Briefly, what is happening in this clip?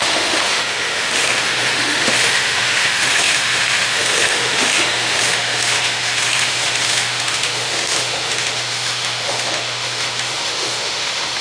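Märklin model train running along the layout's track: a steady rattle with many small clicks as the wheels run over rail joints and points.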